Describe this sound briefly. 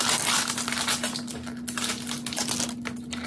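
Crackling, crinkling plastic wrap being torn and pulled off a perfume box.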